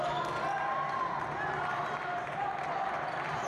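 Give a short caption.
A basketball bouncing on a hardwood court during live play, with short sharp impacts throughout, under indistinct voices of players and spectators and a steady low hum.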